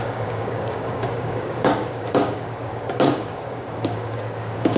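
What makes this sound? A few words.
ladle and pot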